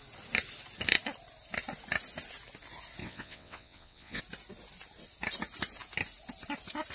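Pigs eating from a concrete trough: faint, irregular crunching and chewing clicks.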